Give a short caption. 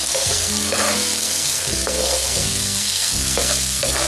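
Onions, garlic and diced tomatoes sizzling in hot oil in a non-stick frying pan, stirred with a wooden spatula that scrapes and taps against the pan.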